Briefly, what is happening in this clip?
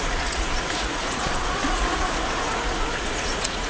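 Light rain falling steadily on paving and a table, a constant patter.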